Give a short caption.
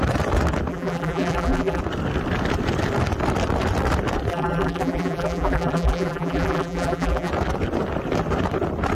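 Wind buffeting the microphone of a camera riding on a moving motorcycle: a loud, steady rush of air, with the motorcycle's running noise underneath.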